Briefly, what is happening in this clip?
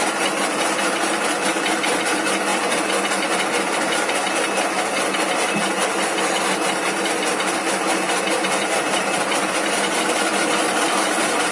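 Metal lathe running steadily, chuck spinning, while an M8×1.25 thread is cut along a steel stud.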